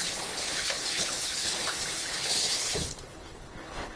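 A kitchen tap running in an even hiss, shut off abruptly about three seconds in, followed by a short low thump.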